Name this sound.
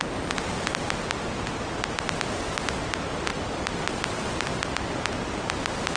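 static crackle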